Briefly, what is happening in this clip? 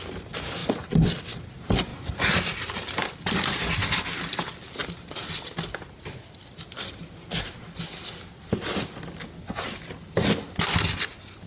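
Shredded cardboard bedding in a plastic worm bin being stirred by a gloved hand: irregular rustling and crinkling of damp cardboard pieces. A few sharp knocks stand out.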